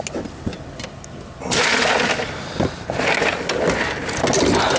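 Bursts of rustling and a few knocks as a channel catfish is handled in a cloth on a plastic cooler lid. There are scattered sharp clicks at first, then louder rustling from about two seconds in.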